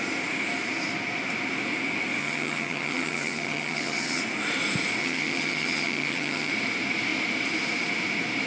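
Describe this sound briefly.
Automatic car wash machinery running: steady mechanical noise with a constant high-pitched whine.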